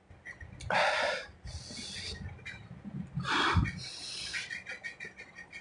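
A man breathing hard and sharply: two loud, hissing breaths, one about a second in and one past the middle. He is reacting to the burn of an extremely hot chili chip.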